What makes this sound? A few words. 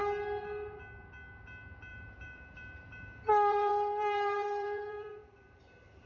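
train horn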